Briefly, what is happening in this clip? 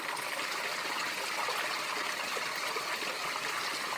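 Small natural waterfall: water pouring and splashing steadily without a break. The sound is bright and hissy, with little deep rumble.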